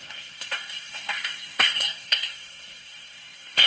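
Raw mango pieces sizzling as they go into hot oil in a metal kadai and are stirred, with a steel spatula scraping and clinking against the pan. The loudest is a sharp ringing clank near the end.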